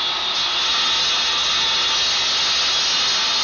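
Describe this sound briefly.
16-inch brick saw, powered by a 4.5 hp Robin Subaru petrol engine, cutting through concrete block with a water-cooled blade: a loud, steady whine and hiss.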